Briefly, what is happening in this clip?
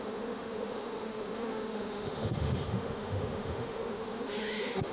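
Honeybee colony humming steadily from an opened hive.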